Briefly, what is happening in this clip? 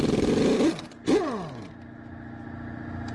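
Impact wrench on wheel lug nuts, fired in three short bursts, each winding down with a falling whine, over a steady motor hum.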